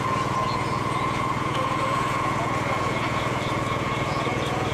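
Indian Railways EMU local train running, its electric traction motors giving a steady hum with a high, even whine.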